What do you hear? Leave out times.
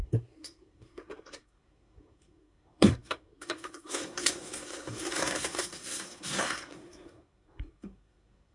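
Cut plastic drinking-straw pieces clicking and crackling against each other and the plastic tub as they are stirred through slime with a silicone spatula. It comes in two long spells of dense crackling.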